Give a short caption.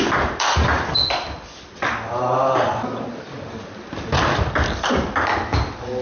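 Table tennis rallies: the ball clicks off the paddles and the table in quick succession.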